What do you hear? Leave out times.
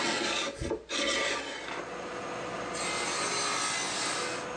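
Hand plane taking repeated shaving strokes along a wooden picture-frame molding to round over its corners.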